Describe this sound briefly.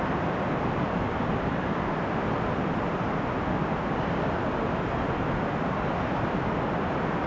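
Heavy rain falling in a steady hiss.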